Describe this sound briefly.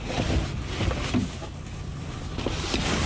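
Trash in a dumpster rustling and clattering as a gloved hand digs through plastic bags, bottles and cardboard.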